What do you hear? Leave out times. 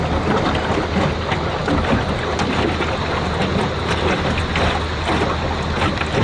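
Steady rush of wind and moving water on a small open boat.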